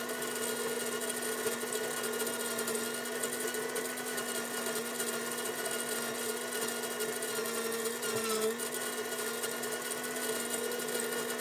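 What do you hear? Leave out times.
Electric coffee bean grinder running steadily, its motor whining at a constant pitch over a rough grinding noise.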